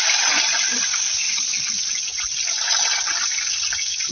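Curry leaves sizzling in hot oil with cumin and mustard seeds, a loud hiss that slowly eases off.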